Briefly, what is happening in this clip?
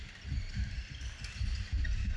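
Badminton doubles rally in a large gymnasium.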